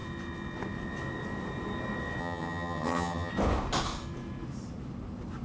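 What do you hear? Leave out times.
Stockholm metro train's sliding doors closing, heard from inside the carriage.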